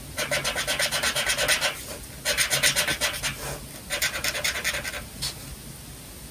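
Brush pen tip scratching across paper in quick back-and-forth colouring strokes, about ten strokes a second. The strokes come in three spells with short pauses between, and they are faint.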